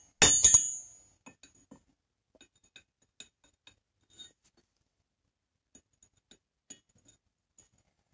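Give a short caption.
Steel clinking against steel on an anvil: a forged iron ring and tools set down and handled on the anvil and a steel block.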